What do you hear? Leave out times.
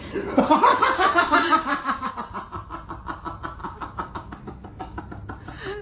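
A person laughing hard.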